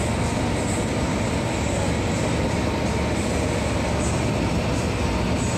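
Steady rumble and hiss of jet airliner engines running, with faint steady tones above the rumble.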